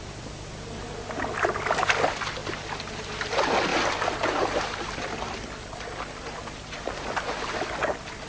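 Water splashing in three bursts, about one and a half, three and a half and seven seconds in, as fishing raptors strike the lake surface with their talons and beat up out of the water with a fish.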